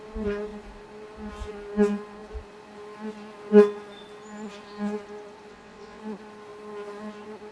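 A flying insect buzzing, swelling and fading several times as it passes close, loudest about three and a half seconds in.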